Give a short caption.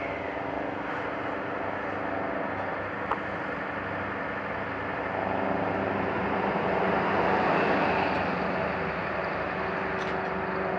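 Heavy diesel engines running steadily, a drone whose tones slowly rise and fall in pitch as an engine revs up and down.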